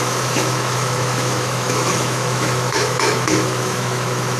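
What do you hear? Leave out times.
Metal spoon stirring kidney beans (rajma) in masala in an aluminium kadai, scraping the pan.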